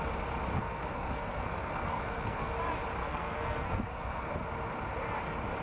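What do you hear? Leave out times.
Construction-site noise: an engine running steadily, holding one constant pitch, over a low rumble.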